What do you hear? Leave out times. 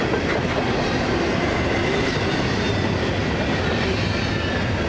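Long intermodal freight train of double-stack container cars and trailer flatcars rolling past at speed: steady rumble of steel wheels on the rails with the clickety-clack of wheels over rail joints.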